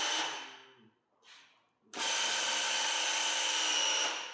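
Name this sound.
paint sprayer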